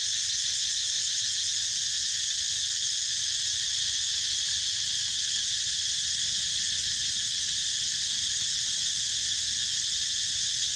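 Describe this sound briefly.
Steady, high-pitched insect chorus with no change in rhythm or pitch.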